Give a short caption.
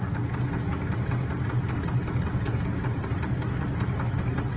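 Homemade magnet-motor machine running, its flywheels and crank linkage turning with a steady low hum and faint scattered ticks.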